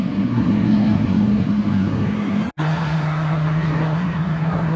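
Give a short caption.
Cars' engines running and revving as they pull through an intersection.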